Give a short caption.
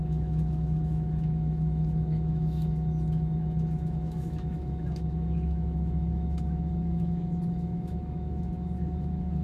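Airbus A320 cabin noise on the ground, heard from a window seat: a steady drone of the aircraft's engines and air systems, with a low hum that slowly rises in pitch and a steady higher tone over it.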